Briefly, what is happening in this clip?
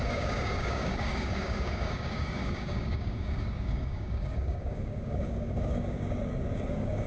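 Motorcycle engine running at road speed with steady wind rush over the bike-mounted microphone.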